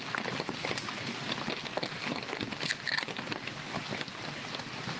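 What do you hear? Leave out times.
Heavy rainy-season rain falling steadily, a dense even hiss peppered with sharp ticks and pops.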